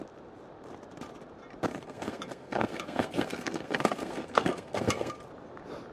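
A quick, irregular run of sharp snaps and cracks, starting about one and a half seconds in and stopping near the end, over a steady hiss.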